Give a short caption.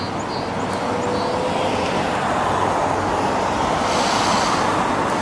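Road traffic.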